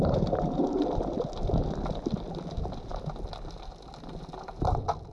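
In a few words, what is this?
speargun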